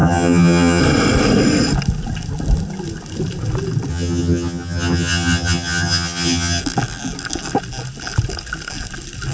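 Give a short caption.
A scuba diver's breathing heard underwater: bursts of bubbling as each breath is exhaled through the regulator, with quieter stretches between, and small clicks and knocks of gear.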